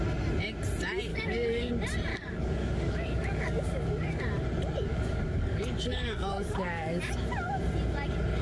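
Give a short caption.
Car cabin road and engine rumble from driving, a steady low noise, with voices talking over it now and then.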